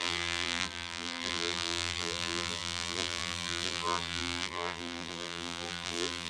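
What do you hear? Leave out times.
Garlic, onion and balinggasa meat sizzling in hot oil in a pan while being stirred, with a steady frying hiss and repeated clicks and scrapes of the spatula against the pan.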